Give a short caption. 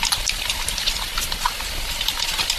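Close-miked eating sounds: chewing and many small wet mouth clicks, with the squelch of fingers breaking food in thick curry gravy.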